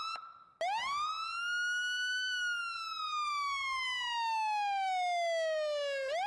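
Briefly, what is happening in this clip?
Fire truck siren wailing on its own, with no engine or traffic heard.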